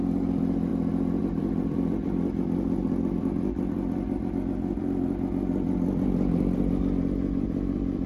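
MV Agusta F3 675 three-cylinder race engine running steadily at idle through an Akrapovic race exhaust, without revving, just started after standing unused on a booster battery.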